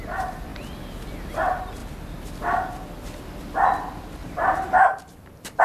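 Small dog barking repeatedly, about seven short barks that come closer together toward the end.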